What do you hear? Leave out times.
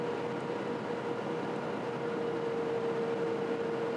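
Cabin noise inside a Boeing 737-700 on approach: a steady rush of airflow and CFM56-7B jet engine noise with a droning hum that wavers slightly in pitch now and then.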